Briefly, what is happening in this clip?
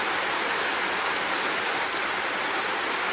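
Heavy rain falling steadily, with water pouring off a roof's edge: a constant, even hiss with no breaks or separate drops standing out.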